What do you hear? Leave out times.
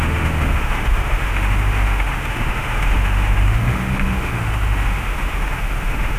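Rain pattering on a car's windshield and roof, heard from inside the cabin, over the low steady drone of the engine and wet tyres.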